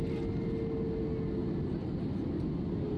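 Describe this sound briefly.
Steady roar of an Airbus A320's engines and airflow heard inside the cabin during descent on approach.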